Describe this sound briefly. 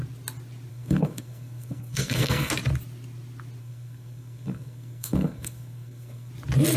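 Wire strippers cutting and stripping the insulation off the ends of quadcopter ESC power leads.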